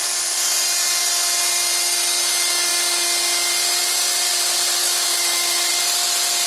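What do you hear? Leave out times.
Festool plunge router running under load, its bit routing a 5 mm deep groove in plywood: a steady high whine over the noise of the cut.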